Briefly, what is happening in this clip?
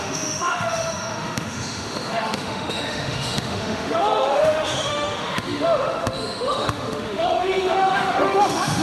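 Pickup basketball game in a large gym: a ball bouncing on the hardwood court and the short knocks of play, under the players' indistinct voices calling out.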